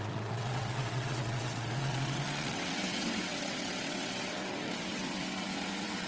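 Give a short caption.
Lifted mega truck's engine revving hard, its pitch rising and falling over and over as the big tyres spin through dirt.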